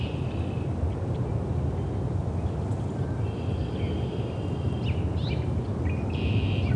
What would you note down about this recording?
Sounds of the backyard on a spring day